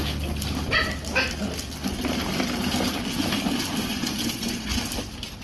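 Hard plastic wheels of a child's ride-on toy car rolling and scraping over stone paving as it is pushed along by foot. A few short high-pitched cries come about half a second in.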